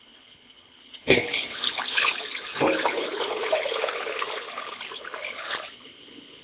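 Water poured from a pot into an aluminium pot of beef shanks and vegetables, splashing over the ingredients. It starts about a second in, surges again about two and a half seconds in, and stops about five and a half seconds in.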